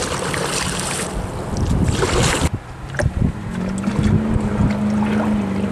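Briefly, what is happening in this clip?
Canoe paddle splashing in lake water.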